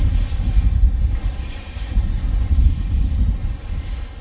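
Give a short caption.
Narrow-gauge steam locomotive blowing off steam, a steady rushing hiss with a low rumble underneath that comes and goes.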